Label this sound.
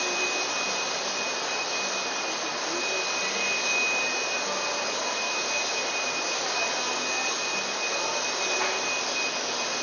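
machine noise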